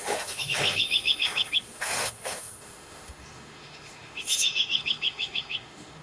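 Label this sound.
bird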